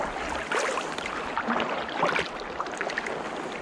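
A packraft being paddled: light, irregular splashes and drips of water from the paddle blades.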